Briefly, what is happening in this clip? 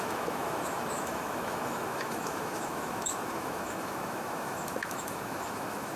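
Small songbirds, black-capped chickadees among them, calling around a seed feeder: scattered high chirps and a few quick runs of evenly spaced notes, over a steady background hiss. A few sharp clicks stand out.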